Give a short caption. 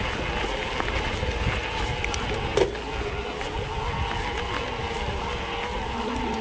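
Mountain bike climbing a gravel track: tyres crunching over loose gravel with wind rumbling on the camera microphone and a faint steady whine underneath.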